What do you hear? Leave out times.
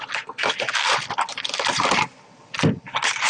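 Cardboard hobby box being opened and foil-wrapped trading-card packs crinkling and rustling as they are lifted out by hand and stacked, in short irregular bursts with brief pauses.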